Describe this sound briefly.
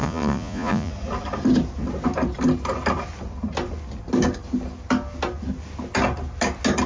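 Hand tools and metal plumbing fittings being worked under a sink: irregular sharp clicks and knocks, a few louder than the rest.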